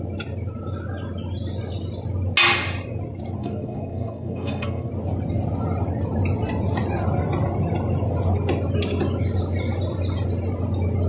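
A hand tool working the caliper cap on a motorcycle's rear disc brake. One sharp metallic clink comes about two and a half seconds in, then faint scattered clicks of the tool on the metal over a low steady hum.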